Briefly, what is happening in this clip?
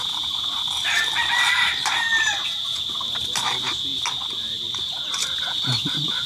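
Chickens clucking and a rooster crowing, over a steady high-pitched hum.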